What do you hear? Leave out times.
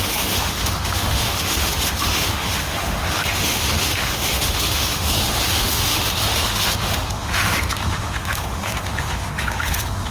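Water sloshing and trickling with small irregular splashes as mallard ducks swim and paddle on a pond, with no quacking. Under it runs a steady low rumble of wind on the microphone.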